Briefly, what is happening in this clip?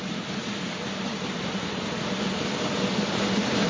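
A train approaching, its steady low drone and running noise growing steadily louder.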